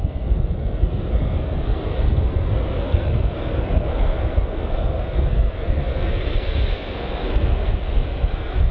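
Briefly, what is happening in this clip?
Bell Boeing CV-22B Osprey tiltrotor hovering and moving slowly in helicopter mode.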